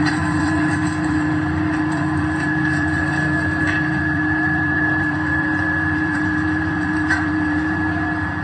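Stainless steel pulverizer running steadily, a constant motor hum with a higher whine over it. A few faint ticks come as hard lumps drop into its hopper.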